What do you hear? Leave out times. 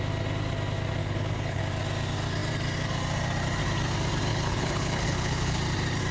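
Bajaj Pulsar 220's single-cylinder engine idling steadily just after a cold electric start, with the choke on.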